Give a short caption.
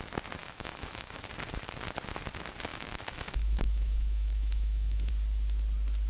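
Surface noise of an old optical film soundtrack: scattered crackle and pops.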